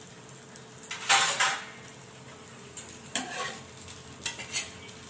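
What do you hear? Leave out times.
Flat steel spatula scraping and tapping on an iron tawa as a paneer paratha is pressed and turned, over a faint sizzle.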